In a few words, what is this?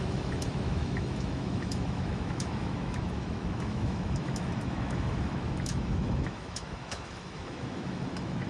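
floor jack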